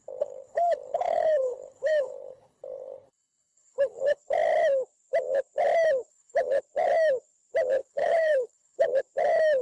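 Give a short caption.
Mixed recordings of spotted dove, red collared dove and zebra dove calling.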